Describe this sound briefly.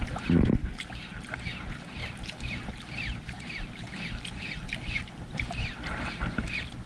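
Water lapping and slapping against the hull of a small fishing boat in a rapid irregular patter.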